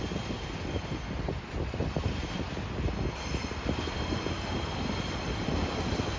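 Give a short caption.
A train running on rails, a steady rumble with high wheel squeal that comes and goes.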